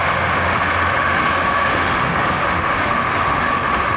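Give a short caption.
Ford 7840 tractor's diesel engine working steadily under load as it pulls a Vicon MP800 big square baler.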